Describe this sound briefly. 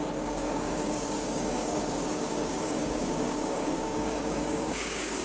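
Plastic blow-moulding factory machinery running steadily.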